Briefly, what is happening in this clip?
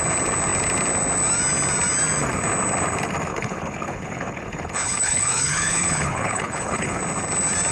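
Electric motors and propellers of a twin-motor RC foam plane, picked up by a camera on the airframe while it taxis.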